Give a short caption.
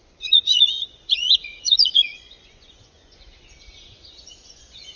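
Birds chirping and trilling in four short bouts, with quiet stretches between them.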